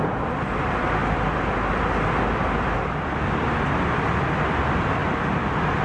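Steady cabin noise of an Airbus A321 in flight: the even rush of airflow and jet engines heard from inside the cabin.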